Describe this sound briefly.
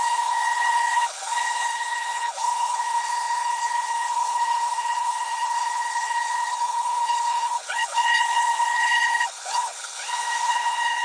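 Random orbital sander with dust extraction, sanding down the repaired door sill: a steady high-pitched motor whine over the hiss of the abrasive.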